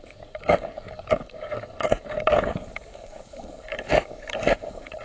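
Muffled underwater noise heard through a camera's waterproof housing: a steady low hum of water movement with a string of irregular short knocks.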